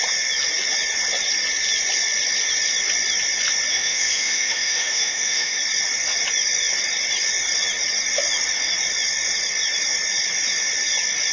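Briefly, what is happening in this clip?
Steady high-pitched hissing whine at several pitches at once, unchanging in level.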